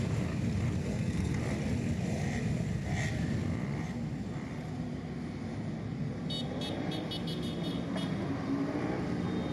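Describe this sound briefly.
A group of motorcycles riding past together, their engines running and revving.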